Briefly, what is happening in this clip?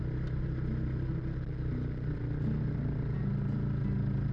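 Motorcycle engine running at a steady, easy cruising speed.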